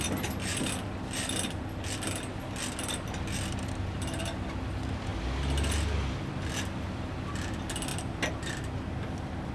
Building site Gartenstraße, Berlin - pulling tight the asphalt milling machine on a truck [I used the Hi-MD-recorder Sony MZ-NH900 with external microphone Beyerdynamic MCE 82]
Berlin, Germany, 21 June 2011